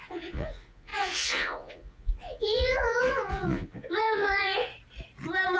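A young child's high-pitched wordless vocalizing: three wavering calls, each up to about a second long, starting about two and a half seconds in. A short, sharp breathy exhale comes before them.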